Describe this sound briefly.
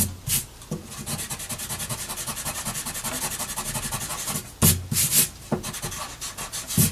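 Pencil eraser rubbing back and forth on drawing paper, and a graphite pencil scratching lines on the paper, with a few short, louder scrapes along the way.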